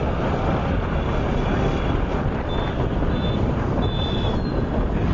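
Steady wind rush on the microphone of a moving Bajaj Pulsar RS200 motorcycle, with its single-cylinder engine running underneath at riding speed.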